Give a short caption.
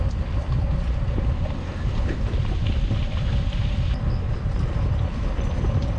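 Wind rushing over the microphone while riding a bicycle: a steady, loud, low rumble.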